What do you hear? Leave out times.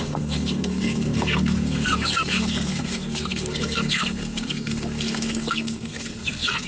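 A flock of white broiler chickens clucking and calling in short, repeated notes.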